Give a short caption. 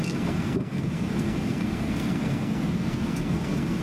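Steady low cabin rumble of a Boeing 777-200 taxiing, heard from inside the passenger cabin: engine and airframe noise at taxi power.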